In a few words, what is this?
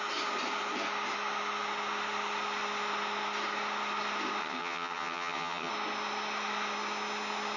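heat gun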